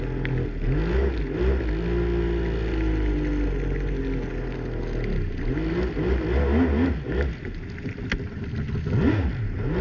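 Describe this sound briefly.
Yamaha Wave Venture 1100 jet ski's freshly rebuilt three-cylinder two-stroke engine revving up and down as the throttle is worked.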